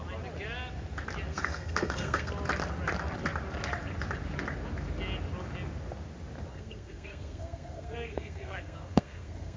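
Distant players' voices calling and shouting on the field, with a patter of scattered claps from about 1.2 to 3.5 s in and a single sharp knock near the end.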